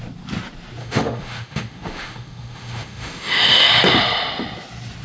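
A few footsteps and light knocks as a person carries a boxed plaque toward the chair, then a loud breathy rush lasting about a second, near the middle, as he sits down with the box.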